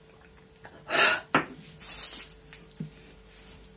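A woman gasps and breathes out hard about a second after knocking back a shot, then a sharp click, a long hissing breath, and a short knock about three seconds in.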